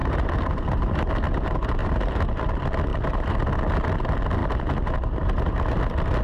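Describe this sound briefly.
Go-kart engine running hard and near-constantly, recorded loud from on board the kart, with wind buffeting the microphone as a heavy low rumble.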